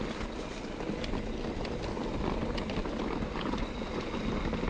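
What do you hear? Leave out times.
YT Capra mountain bike riding down a rocky dirt trail: tyres crunching over loose rock and the bike rattling with many small knocks, mixed with wind on the microphone.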